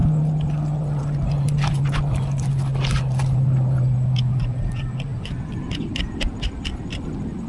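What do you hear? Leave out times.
Knife clicking and scraping against a plastic cutting board while filleting a porgy.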